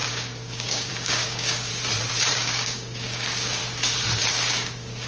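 Plastic poly bag rustling and crinkling in irregular strokes as a folded T-shirt is slid into it, over a steady low hum.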